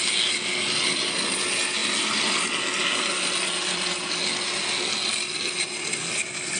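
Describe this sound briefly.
Capsule Plarail EF58 toy locomotive running on plastic track: its wind-up spring motor's gears whir and its plastic wheels rattle on the rails.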